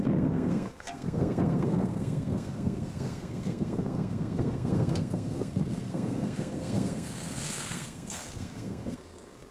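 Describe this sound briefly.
Strong, gusty wind blasting the microphone in surges.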